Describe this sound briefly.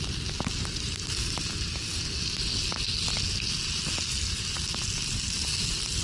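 Sausages sizzling in a small frying pan held over a campfire, a steady hiss with frequent sharp pops and crackles throughout.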